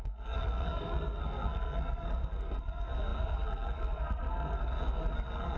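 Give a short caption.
Steady wind rumble on the microphone of a handlebar-mounted GoPro as a road bike rolls along smooth asphalt, with the tyres' road noise underneath.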